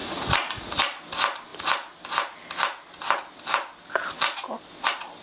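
Kitchen knife chopping an onion on a cutting board: a steady run of sharp knocks, about two strokes a second.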